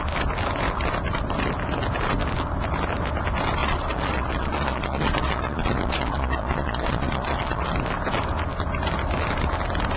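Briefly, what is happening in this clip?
Tyre noise from close behind a Nissan Kix's tyre on a dirt-and-gravel track: a loud steady rumble with wind buffeting the microphone and a constant crackle of clicks.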